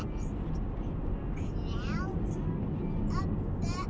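Steady low road and engine rumble heard inside a moving vehicle's cabin, with brief voice sounds about halfway through and again near the end.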